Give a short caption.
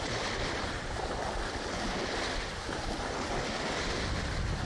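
Strong wind buffeting the microphone with a steady low rumble, over small river waves splashing against a rocky shore.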